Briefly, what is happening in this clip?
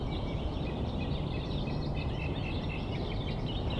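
Many small birds chirping and twittering over a steady low background noise.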